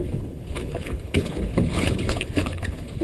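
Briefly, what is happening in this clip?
Muffled work sounds aboard a small fishing boat while a gillnet is picked: irregular knocks and clatter over a low rumble.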